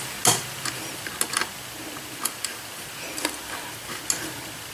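Light metallic clicks and ticks of a hook pick probing and lifting the pins inside an Ilco KIK pin-tumbler lock cylinder under tension, single-pin picking. About ten short clicks come at irregular intervals, a few louder ones at the start and near the end.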